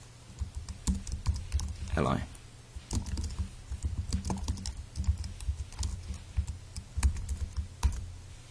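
Typing on a computer keyboard: a run of irregular key clicks, with a few louder keystrokes near the end.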